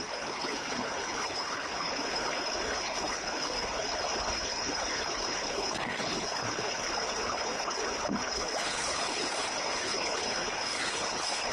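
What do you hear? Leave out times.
Rocky forest stream running steadily over stones.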